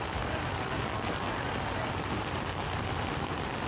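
Steady rain falling, a dense even hiss with no let-up.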